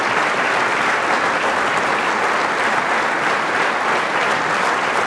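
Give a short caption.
A large audience clapping.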